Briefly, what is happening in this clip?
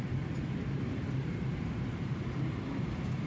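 Steady airliner cabin noise in flight: a constant low drone of the jet engines and rushing air. Faint voices and a couple of light clicks sit under it.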